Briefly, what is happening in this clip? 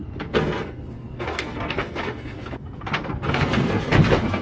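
Groceries being unpacked from a paper grocery bag and put away in kitchen cabinets: paper rustling, knocks of items set down and cabinet doors.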